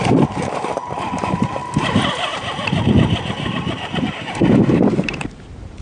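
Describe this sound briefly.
Axial SCX10 RC rock crawler's electric motor and geartrain whining as it is driven in surges over dirt, twigs and rock, with crunching and scrabbling from the tyres.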